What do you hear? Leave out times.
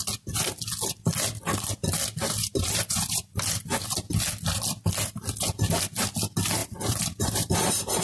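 A hand kneading soft, freshly oiled yeast dough in a glass bowl.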